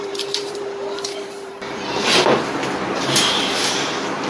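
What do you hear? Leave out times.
Light knocks and clicks as a tool is handled on a workbench.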